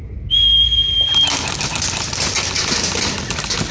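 A steady high-pitched start signal lasting about a second, then airsoft replica rifles firing in rapid strings of sharp clicking shots.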